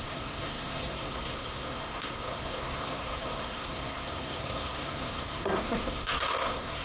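Onion, crushed garlic and spices frying in olive oil in a stainless steel stockpot, giving a steady sizzle. A single click comes about two seconds in, and a brief clatter about six seconds in.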